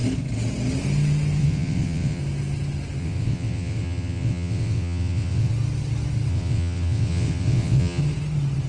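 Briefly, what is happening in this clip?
Car engine running at idle with light revs.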